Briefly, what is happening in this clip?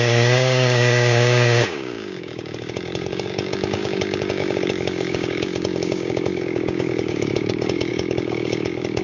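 Gasoline chainsaw at full throttle.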